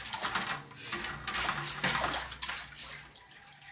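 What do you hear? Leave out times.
Soapy water splashing and sloshing in a steel washing basin as a bowl is scrubbed and swished through it by hand.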